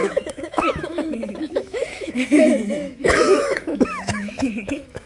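A man and a group of children laughing, with coughing bursts mixed in as the man recovers from nearly swallowing the egg that popped out of the flask.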